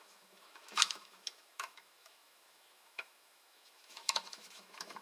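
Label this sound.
wire strippers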